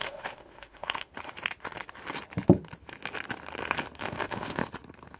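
Thin clear plastic blind-bag wrapper crinkling irregularly as it is cut open and handled to get a small toy out.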